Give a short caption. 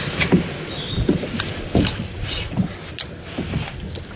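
Water slapping against a fishing boat's hull in irregular low knocks, with a few sharp clicks from handling a spinning rod and reel.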